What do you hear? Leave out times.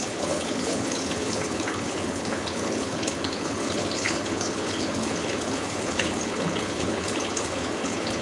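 Sliced onions sizzling in hot oil in a kadhai, a steady sizzle with scattered small crackles as handfuls are dropped in.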